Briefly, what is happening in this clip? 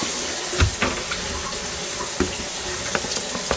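Water running and draining steadily.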